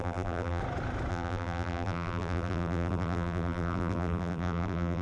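Off-road motorcycle engine running at a steady, loud level.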